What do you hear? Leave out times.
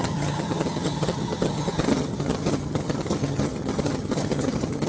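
Fireworks show: many comets and fountains launching at once, making a continuous rushing roar thick with crackles.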